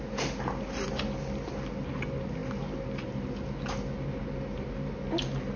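A person slurping flat pho rice noodles into the mouth, with two sharp slurps about a half and one seconds in. Chewing follows, with a few soft wet mouth clicks.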